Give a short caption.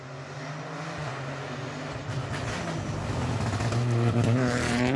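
Rally car engine driven hard on a special stage, revving up through the gears: the pitch climbs, drops at each gear change and climbs again, with several sudden short cut-offs as the throttle is lifted.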